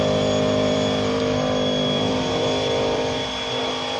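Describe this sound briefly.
Turbocharged Ford 3-valve V8 held at high revs in a burnout, the rear tyres spinning and smoking, with a steady high whine over the engine note.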